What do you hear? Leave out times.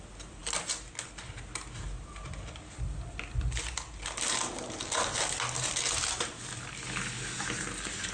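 Paperboard Marlboro cigarette pack being pulled open and unfolded by hand.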